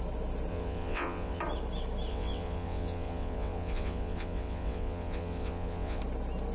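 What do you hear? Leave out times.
Steady high-pitched chirring of insects such as crickets over a constant low hum, with small bird chirps now and then.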